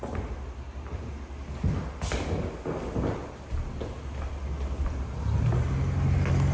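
Footsteps on a hard floor with a few knocks and clicks as someone walks through a room and out a door. About five seconds in, a steady low hum comes in.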